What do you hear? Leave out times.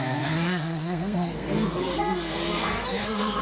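Small two-stroke 65 cc motocross bikes racing, their engines running at high revs with the pitch rising and falling as the riders work the throttle, more than one bike heard at once.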